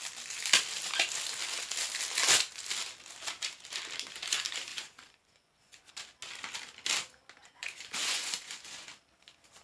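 Plastic packaging crinkling and rustling as a wallet is unwrapped by hand. The crinkling is dense and busy for the first half, then drops to a few short rustles near the end.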